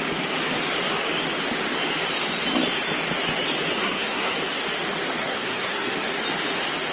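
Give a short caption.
River water running over a stony bed, a steady hiss.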